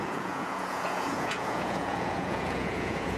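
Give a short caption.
Caterpillar hydraulic excavator's diesel engine working under load as it digs soil, with a few sharp clanks.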